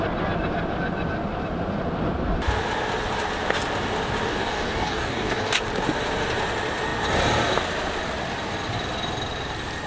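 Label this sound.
vehicle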